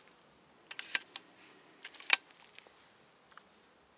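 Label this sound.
air rifle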